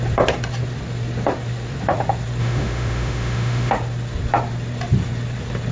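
Chef's knife slicing king oyster mushrooms on a wooden cutting board, the blade knocking on the board about six times at uneven intervals over a steady low hum.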